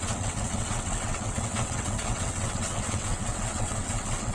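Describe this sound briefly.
Old dump truck's engine running steadily while its hydraulic hoist tips the bed loaded with crushed stone.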